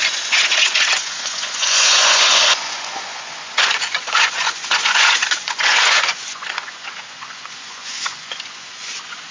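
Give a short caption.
Beef sizzling on a hot camping grill.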